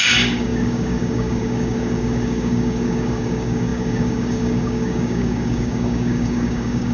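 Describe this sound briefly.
Steady low electrical hum of a reef aquarium's pumps and equipment.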